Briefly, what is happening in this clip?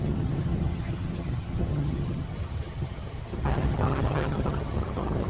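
Steady rain falling on corrugated metal roofs, with four claps of thunder, each a sudden crack that rolls off into a long rumble.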